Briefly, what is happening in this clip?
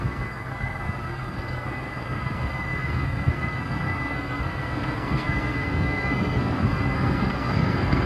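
BR Class 14 diesel-hydraulic shunter D9516 hauling a coach past, with engine rumble and a steady high whine.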